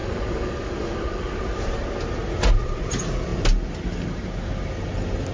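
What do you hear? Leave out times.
Fendt 720 tractor's engine running steadily.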